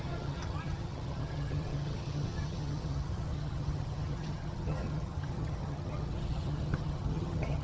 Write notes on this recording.
There was a high speed chase that ended when the cops pushed the robber's car off the road. The cops had shot and killed the criminal when he came at them with a machete. This was about an hour or two after those events had played out. The crime scene was at the entrance of the apartments, but they had it blocked off all the way up to almost the security booth.